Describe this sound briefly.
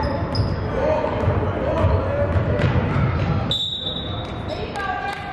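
Basketball bouncing on a gym's hardwood floor in a large echoing hall, with voices calling out from the court and sidelines.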